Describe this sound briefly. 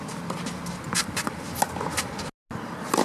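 Tennis racquet striking a tennis ball.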